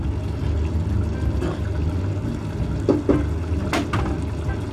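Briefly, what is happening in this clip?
Burdock and eggplant simmering in sauce in an enamel pot, a steady bubbling hiss over a low hum, as the pieces are stirred.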